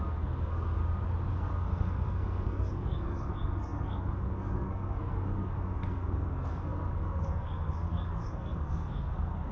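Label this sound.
traffic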